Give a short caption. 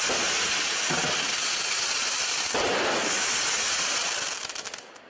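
Big Finish 50-shot firework cake firing its last shots.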